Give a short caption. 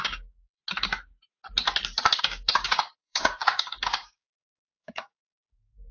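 Typing on a computer keyboard.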